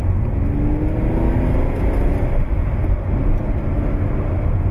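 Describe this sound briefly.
1973 Ferrari 365 GTB/4 Daytona's 4.4-litre V12 under way.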